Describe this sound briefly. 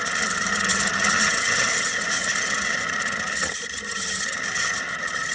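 Motorcycle engine running, its note climbing slowly several times as it pulls away, over a steady high-pitched rushing noise.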